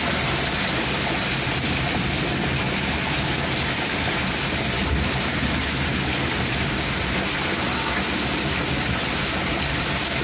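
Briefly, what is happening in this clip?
Heavy rain pouring down steadily on pavement, lawns and roofs.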